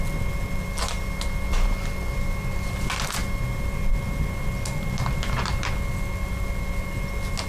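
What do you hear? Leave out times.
Magazine pages being turned and handled: about a dozen irregular soft flicks and rustles of paper, over a steady low hum with a faint high whine.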